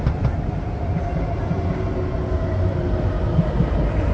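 Electric metro train pulling into an elevated station platform and braking. A few wheel clicks come right at the start, then a steady rumble with a whine that falls slowly in pitch as the train slows.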